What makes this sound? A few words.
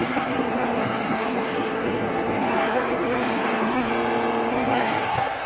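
drone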